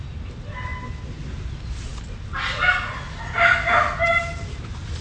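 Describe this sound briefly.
Dog barking and yelping.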